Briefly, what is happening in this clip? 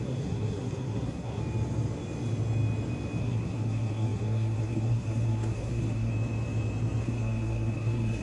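Inside a city bus driving at speed.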